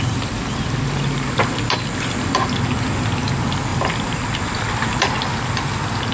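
Vegetable slices frying in oil in a pan, a faint sizzle with scattered small crackles. Metal tongs click sharply against the pan twice, near two seconds in and again about five seconds in.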